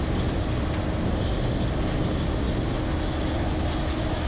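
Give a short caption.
Case IH Axial-Flow 2577 combine running while harvesting corn.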